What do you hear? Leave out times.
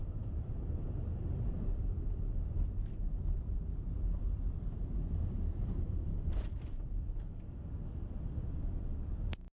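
Steady low rumble of road and wind noise inside a moving car.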